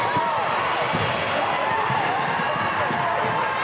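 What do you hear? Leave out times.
Live basketball game in a large gym: a basketball dribbling on the hardwood floor, sneakers squeaking, and voices of players and spectators calling out.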